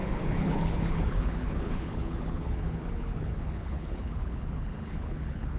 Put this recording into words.
the mall, Walking in different shops, Traffic Sound